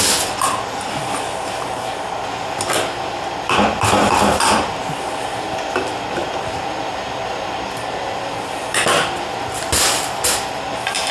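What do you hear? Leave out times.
Irregular metal clinks, clicks and knocks as small steel valves, pins and a screwdriver are handled against a TH350 transmission valve body and a diamond-plate steel bench, with a steady hum underneath.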